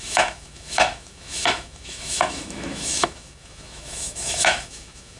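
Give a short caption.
Chef's knife slicing a green mango on a wooden cutting board, each stroke ending in a sharp knock of the blade on the board.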